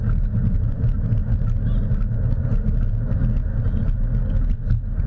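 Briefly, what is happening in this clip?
Steady low rumble of a dog-drawn rig's wheels rolling fast over a dirt trail, mixed with wind buffeting the camera microphone.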